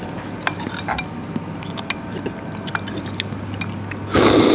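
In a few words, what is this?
cutlery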